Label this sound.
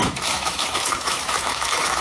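paper wrapper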